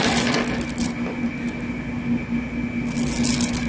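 A long strand of faux glass pearls clicking and rattling against itself and a wooden tabletop as it is gathered up by hand. The clicking comes in two bouts, one in about the first second and one near the end.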